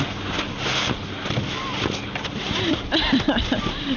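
Short bursts of voices and laughter over a continuous scraping hiss of skis sliding on packed snow, with scattered clicks.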